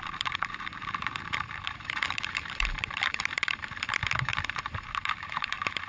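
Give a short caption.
Riding noise of a dirt bike on a rough, wet trail, picked up by a body-mounted camera: a thin, steady rush with constant crackling clicks and knocks.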